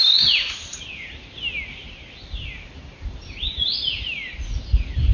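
A bird singing faintly: a run of short high whistled notes, each sliding down in pitch, about two a second. A low rumble rises under it near the end.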